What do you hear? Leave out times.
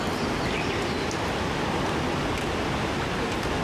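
Steady outdoor hiss of ambient noise, with a few faint scattered ticks.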